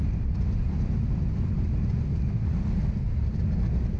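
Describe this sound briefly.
DN iceboat runners hissing over smooth ice at speed, with wind buffeting the boat-mounted camera's microphone: a loud, steady low rumble, with a few faint ticks.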